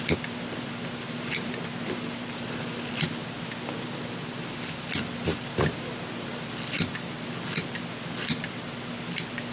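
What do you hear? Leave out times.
Small scissors snipping through spun deer hair to trim a mouse fly's body.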